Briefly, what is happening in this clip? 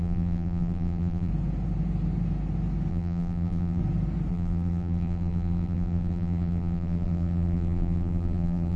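Diesel engine of a Sunward rotary drilling rig running steadily, a deep even drone.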